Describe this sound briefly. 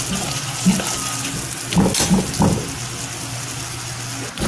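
Butter and flour roux sizzling gently in a small saucepan over low heat, with a silicone spatula scraping and tapping against the pan as it is stirred continuously.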